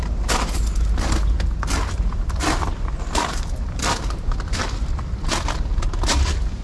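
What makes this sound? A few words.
footsteps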